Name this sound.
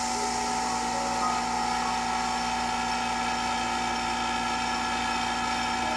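vacuum pump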